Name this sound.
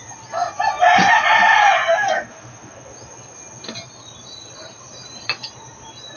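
chicken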